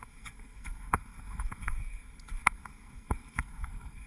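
A string of irregular sharp knocks and clicks from a climber scrambling up rock in ski boots, with boots, gloves and gear striking the rock. The strongest knocks come a little over a second in and near the middle.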